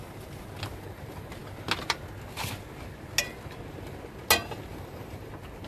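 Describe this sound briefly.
A frying pan knocking and scraping on the metal pan support of a gas hob as it is set down and settled, with several light knocks and one scrape.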